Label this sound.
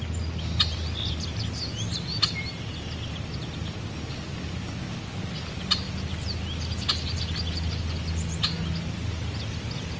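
footsteps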